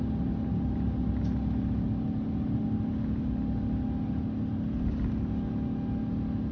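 Airbus A350's Rolls-Royce Trent XWB turbofan engines running at takeoff thrust, heard from inside the cabin during lift-off and initial climb: a steady, loud engine hum over a low rumble.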